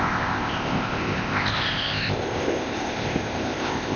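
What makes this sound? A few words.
vehicle engine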